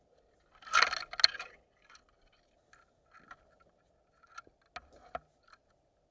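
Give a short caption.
Metal climbing hardware, carabiners and a rope friction device, clinking in scattered light clicks.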